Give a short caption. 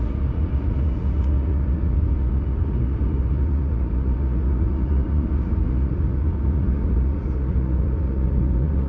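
Munich tram running between stops, heard from inside the car.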